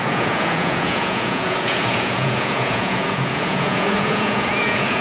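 Electric bumper cars running across a metal-strip floor: a loud, steady whirring din.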